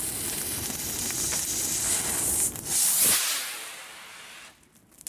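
Firework rocket (a 'Flower Star') firing: a steady sizzling hiss that swells into a louder whoosh about three seconds in, then fades away as it climbs. A few faint pops follow near the end.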